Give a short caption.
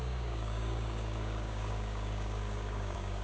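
Heavy earthmoving machinery's diesel engine running steadily with a deep, even hum.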